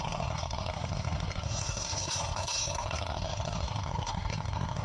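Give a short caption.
Tow vehicle's engine idling steadily close by.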